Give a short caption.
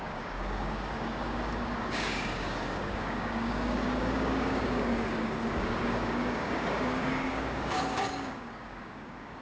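Road traffic on a multi-lane city street: a steady wash of tyre and engine noise from passing cars.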